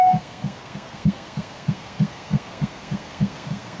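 A short bright chime at the very start, followed by a steady run of low, soft thumps, about three a second, like a quick heartbeat.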